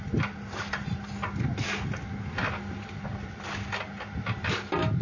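Construction-site work noise: irregular knocks and clatters of tools and timber over the steady hum of a running machine.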